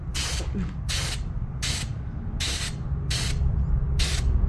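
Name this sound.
spray paint can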